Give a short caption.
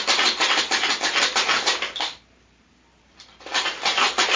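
Colored pencils rattling inside a Crayola cardboard box as it is shaken.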